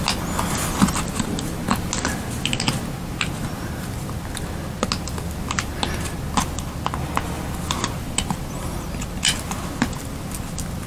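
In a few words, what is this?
plastic panel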